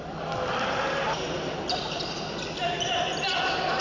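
Live sound of an indoor basketball game: the ball knocking on the hardwood court and sneakers giving short high squeaks, with voices calling out in the hall, louder near the end.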